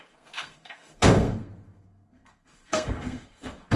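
Hood of a 1999 Jeep Cherokee slammed shut with a heavy metal thud about a second in, followed by more thumps on the hood near the end.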